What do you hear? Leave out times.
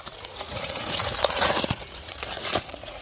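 Aluminium foil and dry banana leaves crinkling and tearing as hands unwrap a cooked bougna.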